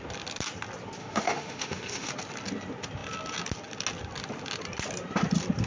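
Crinkling plastic wrap and scattered light clicks and taps as hands handle a cellophane-wrapped tray of rubber type letters.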